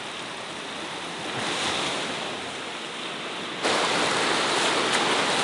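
Ocean surf breaking and washing up a beach, with a swell of a wave about one and a half seconds in. About three and a half seconds in it switches abruptly to louder, closer shallow water washing and swirling.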